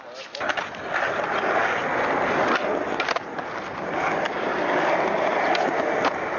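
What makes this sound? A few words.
skateboard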